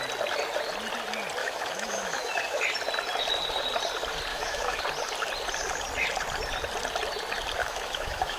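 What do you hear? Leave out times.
Shallow rocky stream running steadily over stones and a small rock lip, with water trickling and splashing close to the microphone.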